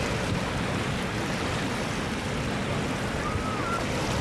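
Small waves lapping and washing on a shallow shoreline: a steady rush of water.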